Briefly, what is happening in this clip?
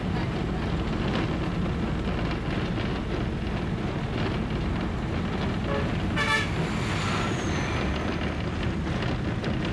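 Steady engine and road rumble heard from inside a moving road vehicle.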